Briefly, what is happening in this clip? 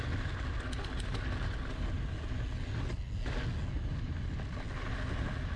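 Mountain bike being ridden over a rough, sandy and gravelly trail: a steady, loud rumble of tyres and wind noise.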